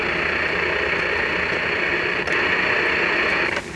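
Steady hiss of static from a vintage Sears Toshiba tube TV's speaker while it is not yet tuned to the pattern generator's channel. The hiss drops briefly about three and a half seconds in.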